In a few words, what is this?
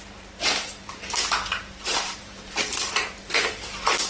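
slime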